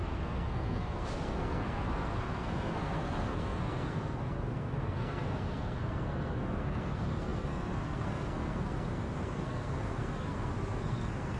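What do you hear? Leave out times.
Steady road traffic noise from motorbikes and cars with a low rumble.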